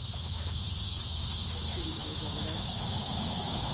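Steady high insect chorus drone with a low rumble underneath.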